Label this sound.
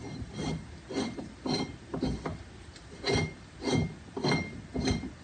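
metal parts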